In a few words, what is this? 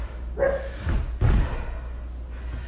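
footsteps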